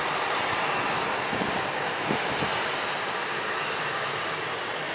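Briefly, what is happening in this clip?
Distant jet engine noise of a departing Boeing 747 freighter climbing away, a steady rumbling haze.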